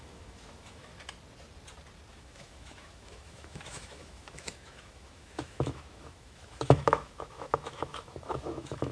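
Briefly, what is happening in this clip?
Plastic quartz wall clock being handled while its hands are set back.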